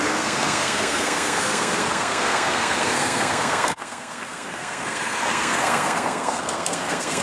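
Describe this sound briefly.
Flexity Outlook low-floor streetcars running through a street intersection, mixed with passing car traffic.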